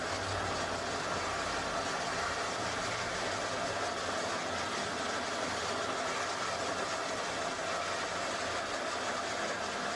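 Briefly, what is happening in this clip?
Lamborghini Countach's V12 engine idling steadily.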